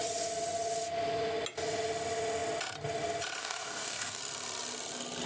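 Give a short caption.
A scraper cutting the bottom of a cherry bowl spinning on a wood lathe: a continuous rasping scrape, with a steady humming tone that comes and goes. It breaks off briefly a few times.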